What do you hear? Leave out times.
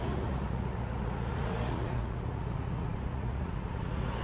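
Motorbike riding along a road: the engine runs steadily under a constant rush of wind and road noise, with a few brief swells, likely other traffic going by.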